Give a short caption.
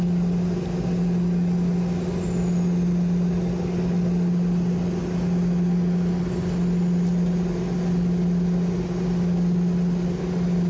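Boeing 717-200's rear-mounted Rolls-Royce BR715 turbofan heard inside the cabin beside it, running at idle with a steady loud drone that swells and fades slowly.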